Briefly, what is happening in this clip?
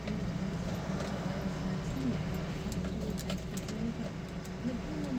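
Delivery vehicle's engine running steadily while driving, heard from inside the cab as a constant low rumble with road noise.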